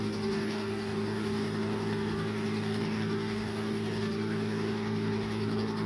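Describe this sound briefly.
Robinson R44 Raven II helicopter running on the ground before lift-off, its Lycoming IO-540 flat-six engine and turning main rotor giving a loud, steady hum that does not change.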